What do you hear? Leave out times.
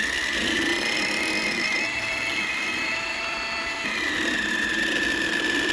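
Proxxon MF70 mini mill running, an end mill cutting an aluminium plate.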